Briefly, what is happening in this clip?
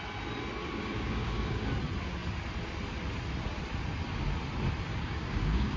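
A heavy engine running steadily, with a faint steady high whine over it for much of the time.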